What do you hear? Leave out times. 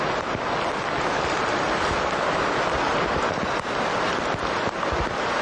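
Steady rush of wind and surf, with wind buffeting the microphone in many short low thumps and crackles.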